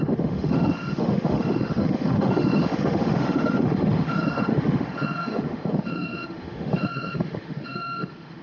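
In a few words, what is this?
backup alarm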